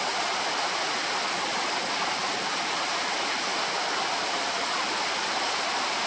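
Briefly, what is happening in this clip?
Steady wind rush on the microphone of a shoulder-mounted camera on a Honda PCX 125 scooter riding at road speed.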